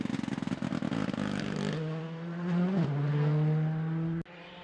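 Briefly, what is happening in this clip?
Rally car engines revving hard, the pitch climbing and dropping again and again through gear changes and lifts, as the cars are driven flat out past the camera.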